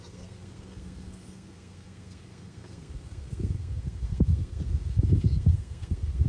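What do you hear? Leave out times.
Wind buffeting a phone's microphone.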